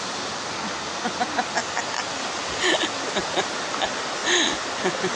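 Steady rush of river water, with irregular sharp pops and crackles of a small wood fire burning in a camp stove.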